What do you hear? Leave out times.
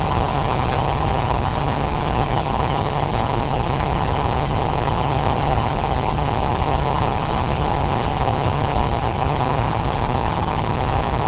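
Piper PA-28 Archer II's four-cylinder Lycoming engine and propeller droning steadily in the cockpit on final approach to landing.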